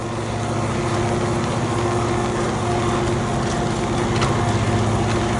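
Steady low drone of the two CC 205 diesel-electric locomotives' engines running as they haul a coal train, with a couple of faint clicks a little past the middle.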